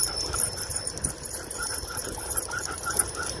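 Brittany dog running beside a bicycle and panting quickly, about five breaths a second, clearest in the second half, over wind rumble on the microphone.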